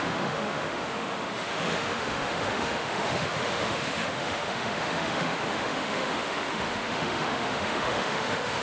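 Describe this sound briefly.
Small waves breaking and washing up a sandy beach: a steady rush of surf that swells and eases slightly.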